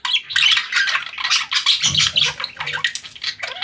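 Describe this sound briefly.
Several budgerigars chattering with squawks and chirps.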